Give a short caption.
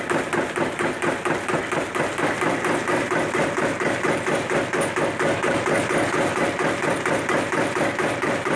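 Sawdust briquetting press running.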